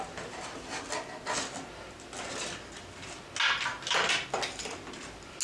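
Handling noises from work on the printer's wiring: scattered light rustles and clicks of cables and plastic parts, with a louder cluster about three and a half seconds in and a sharp click near the end.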